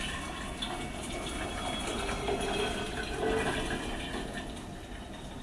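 Water poured in a thin stream from a gooseneck kettle onto coffee grounds in a paper-filtered pour-over dripper: a faint steady trickle that swells about halfway through and tapers off near the end.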